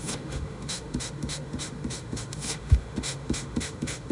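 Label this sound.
marker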